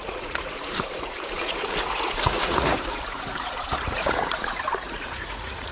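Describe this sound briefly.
Shallow creek trickling and gurgling over rocks, with a few scattered footsteps knocking and crunching on stones and wet leaves.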